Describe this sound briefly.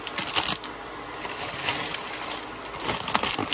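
Plastic instant-ramen packets crinkling and rustling as they are picked up and handled, in irregular crackling bursts.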